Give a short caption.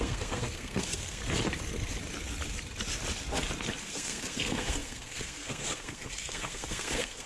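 Mountain bike riding down a rough trail over dry leaves and stones: steady tyre noise and a low rumble, with frequent sharp knocks and rattles as the bike hits rocks and bumps.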